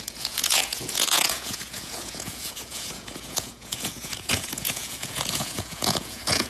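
Tissue paper crinkling and tearing as it is unwrapped by hand. Two loud rustles about a second in, then softer crinkles and rustles at intervals.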